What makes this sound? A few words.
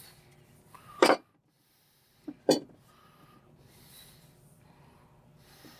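power drill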